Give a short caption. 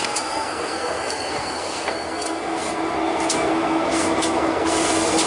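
Railroad wedge snow plow car rolling past close by.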